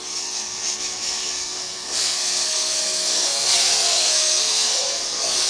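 Compressed air hissing in bursts from the pneumatically driven OctArm continuum robot arm as its sections bend and curl. The hissing grows louder from about two seconds in.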